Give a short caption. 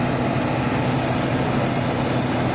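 Hino concrete mixer truck's diesel engine running steadily at a constant speed, driving the turning drum while it is loaded with concrete from the plant hopper.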